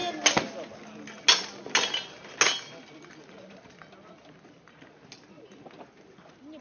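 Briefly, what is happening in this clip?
Steel swords clashing against each other and against plate armour in a medieval armoured duel. The blows come in three rapid flurries of sharp metallic clanks, with pauses between them.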